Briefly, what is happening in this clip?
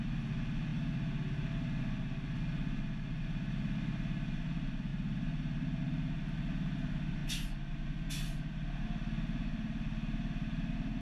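Turbocharged Cummins NH-180 straight-six diesel of an International F-210D dump truck running steadily while driving, heard from inside the cab.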